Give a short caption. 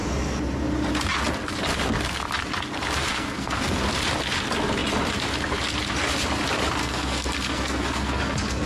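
Takeuchi TB2150 excavator running steadily while its bucket and thumb tear down a wood-framed house.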